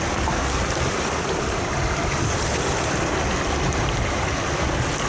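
Seaside ambience: steady wash of sea waves with wind on the microphone.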